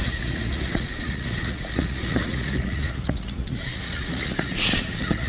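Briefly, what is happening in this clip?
Wind on the microphone and water against a kayak hull.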